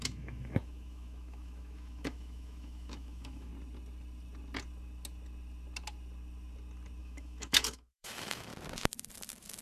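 Record-player stylus riding the run-out groove at the end of an LP side: a steady low hum with soft clicks as the record turns. About seven and a half seconds in, a loud clack from the turntable's automatic shut-off, then after a brief gap the stylus is set down on the next side, with surface crackle and hiss.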